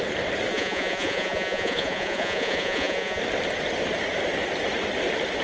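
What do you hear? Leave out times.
Shallow creek water rushing steadily over rocks through a riffle.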